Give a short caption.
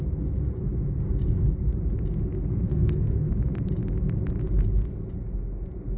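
Steady low rumble of road and engine noise inside a moving car's cabin.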